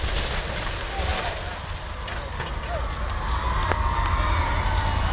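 A building section collapsing under demolition: a continuous crackling, clattering noise of falling rubble and timber, over a steady low rumble.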